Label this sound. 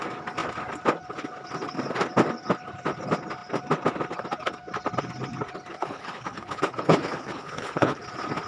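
plastic sacks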